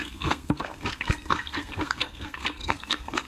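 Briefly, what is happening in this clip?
A person slurping and chewing glass noodles and oyster mushrooms from a spicy beef-intestine hot pot: dense wet smacking and slurping, broken by a few short silent breaks.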